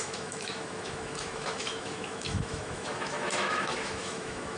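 Rice being mixed with poppy-seed paste by hand on plates and eaten by hand: scattered small clicks and sticky squishes of fingers against rice and plate, a soft thump about halfway through and a sharp click near the end, over a faint steady hum.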